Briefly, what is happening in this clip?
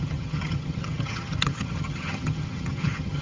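Irregular clicks and taps of computer keyboard keys as a file name is deleted and a new one typed.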